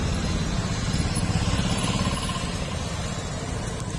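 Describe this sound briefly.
Street traffic.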